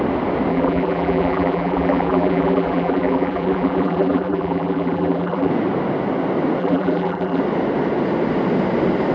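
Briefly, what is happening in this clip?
Keikyu 600 series electric train pulling into an underground station: a loud rumble of wheels and motors.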